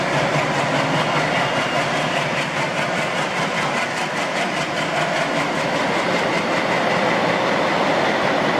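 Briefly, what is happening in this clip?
An ALCo WDM-3A diesel locomotive's V16 engine running as the train moves along the platform, with the clatter of wheels over rail joints, under a steady hiss of heavy rain.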